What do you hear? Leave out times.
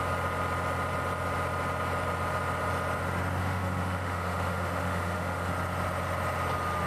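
John Deere 6615 tractor's six-cylinder diesel engine running steadily while the front loader is raised and lowered.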